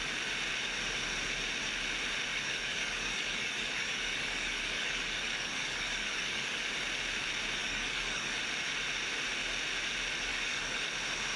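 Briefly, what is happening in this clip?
Steady in-flight noise of a motorglider: a constant engine-and-propeller drone mixed with rushing air over the wing-mounted camera, unchanging throughout.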